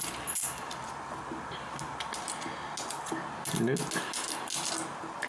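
British one-penny coins clinking against each other as a handful is picked up and turned over by hand, in scattered clusters of quick, light clicks.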